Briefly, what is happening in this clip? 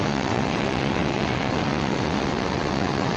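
Steady rush of floodwater pouring over a dam's spillway and churning downstream.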